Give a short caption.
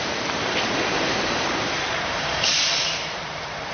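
Steady rumble and wheel noise of a freight train rolling past.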